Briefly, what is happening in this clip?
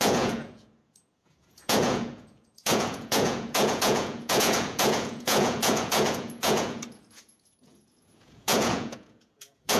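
About twenty pistol shots echoing in an indoor range.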